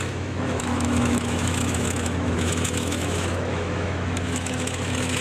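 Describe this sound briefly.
Small 6 V geared DC motors driving the plastic tracks of a Bruder toy excavator, running under load with a brick on board, a motor whine mixed with the tracks clattering over concrete paving. The level and pitch change several times as the unit is driven and steered.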